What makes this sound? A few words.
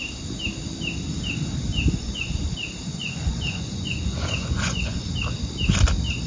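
insect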